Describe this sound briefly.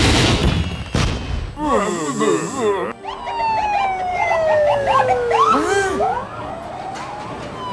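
Police sirens wailing and warbling.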